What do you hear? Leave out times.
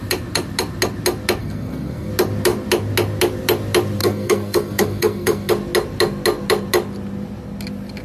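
Light, rapid hammer taps on a flat screwdriver set against the clutch centre nut of a Honda CD70 engine, driving the nut tight without a socket.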